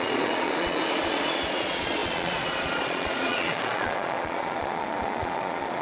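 Miter saw motor whining at full speed over the steady rush of a shop vacuum, which the automatic tool switch has switched on with the saw. About three and a half seconds in the saw is switched off and its whine falls in pitch as the blade spins down, while the vacuum keeps running.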